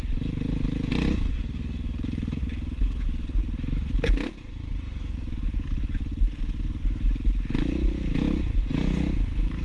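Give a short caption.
Enduro dirt bike engine revving up and down as the bike is ridden over rough ground, picked up by an onboard camera.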